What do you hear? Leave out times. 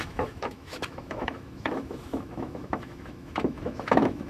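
Scattered small clicks and knocks as a turn-signal bulb socket is handled and pushed back into a car's headlight housing from behind.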